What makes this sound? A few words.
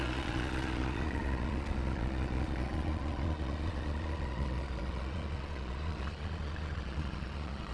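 motorcycle engine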